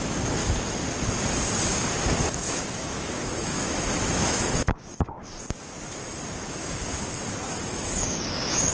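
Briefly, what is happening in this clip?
Brown whitewater rapids at high water rushing and splashing around a kayak and paddle, loud and continuous.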